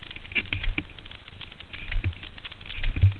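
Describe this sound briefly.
Muffled, irregular thumps and a fine crackling rattle from a camera mounted on a moving dirt bike as it jolts over a rough dirt trail.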